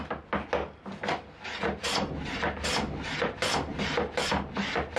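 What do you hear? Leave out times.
Metal bench plane shaving a thin hardwood strip down to thickness in a leveling box.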